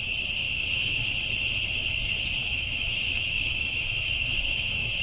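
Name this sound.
trilling sound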